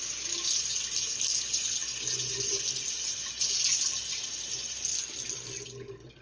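Bathroom sink faucet running, its stream splashing over a fountain pen section held under it and into the basin. The water is shut off near the end and the sound tails away.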